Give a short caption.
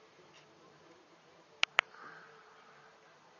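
Insects buzzing faintly.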